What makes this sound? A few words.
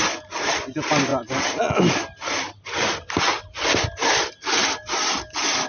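hand saw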